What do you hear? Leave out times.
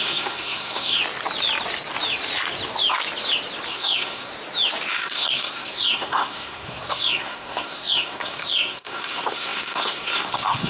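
Chickens clucking, with many short, high, falling chirps throughout.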